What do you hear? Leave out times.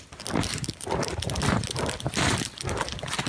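Small camping items, glass spice jars among them, set down one at a time on a wool blanket: scattered soft knocks and clinks with pauses between.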